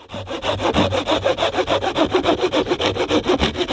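Felco 600 folding pull saw cutting through a thin branch with rapid, even strokes.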